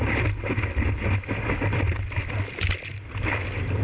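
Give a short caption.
Water rushing and splashing against a surfboard and its nose-mounted action camera as the board moves through whitewater, with wind buffeting the microphone. Loud, constant rumble crossed by many small splashes and knocks.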